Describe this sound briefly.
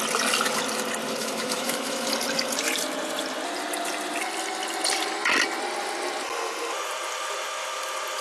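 Kitchen tap running into a steel sink as dishes are rinsed by hand.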